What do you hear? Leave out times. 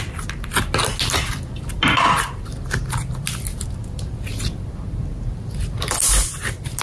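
Plastic slime containers being handled and opened, giving sharp clicks and snaps of their lids.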